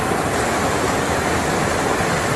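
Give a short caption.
Steady rushing of water from heavy rain and floodwater running on a flooded street, an even hiss with no breaks.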